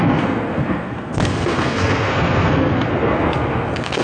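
Aerial fireworks going off: a sharp, loud bang about one and a half seconds in, then a few smaller pops, over a continuous rushing noise.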